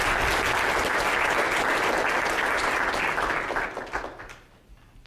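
Audience applauding, many hands clapping at once, thinning out and dying away about four and a half seconds in.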